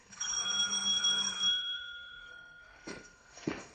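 A doorbell rings once, a single struck chime that slowly fades over about three seconds. A few faint knocks or steps follow near the end.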